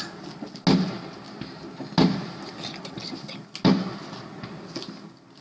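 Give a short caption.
Fireworks shells going off.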